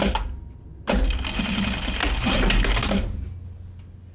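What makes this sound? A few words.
sewing machine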